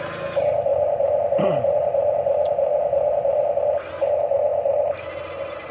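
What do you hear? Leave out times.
Huina toy RC excavator's electric motors whining steadily as the boom and arm move.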